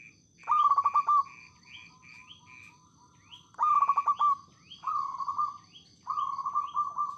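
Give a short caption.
Zebra dove (perkutut) cooing in short, loud phrases of staccato coos, about ten in all.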